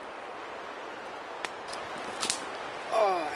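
Steady rush of a river flowing in the background, with a few faint clicks about halfway through and a short falling vocal sound near the end.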